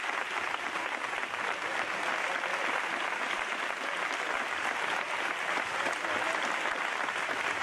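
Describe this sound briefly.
A large crowd applauding, dense steady clapping with no let-up.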